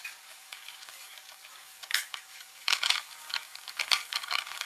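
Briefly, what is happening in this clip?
Small steel parts clinking and rattling as they are handled and fitted together: a steel roller sleeve, washers and a nut on a threaded bolt through square steel tubing.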